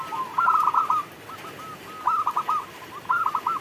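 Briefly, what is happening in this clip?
Zebra dove (perkutut) singing.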